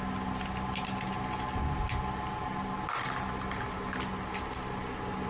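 Handling noise of wired earphones and their plastic packaging: scattered light clicks and taps as the earphones are unwrapped and the cable is uncoiled, with one sharper click about halfway through, over a steady background hum.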